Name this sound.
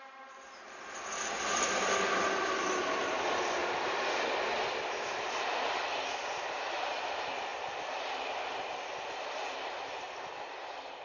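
train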